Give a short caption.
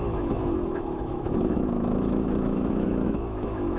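2006 KTM 200 XC's 200 cc single-cylinder two-stroke engine under way, revving up and dropping back several times as it is ridden and shifted.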